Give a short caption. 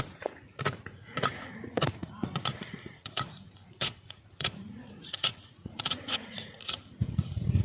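Knife chopping onion on a wooden block.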